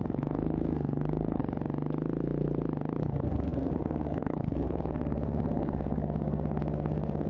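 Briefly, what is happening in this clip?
Honda CRF150F dirt bike's single-cylinder four-stroke engine running at low speed.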